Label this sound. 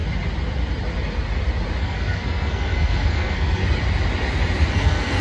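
train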